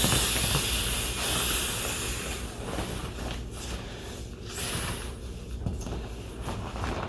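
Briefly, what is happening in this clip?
Breath blown by mouth through the valve of a small vinyl inflatable flamingo.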